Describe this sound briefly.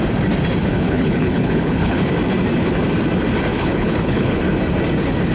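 Freight train covered hopper cars rolling past at close range: a loud, steady rumble of steel wheels on the rails, with light clicks as the wheels cross rail joints.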